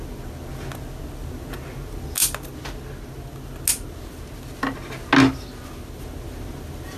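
Scissors snipping twice, two sharp clicks about a second and a half apart, with a fainter click after them. A louder, duller knock follows a moment later.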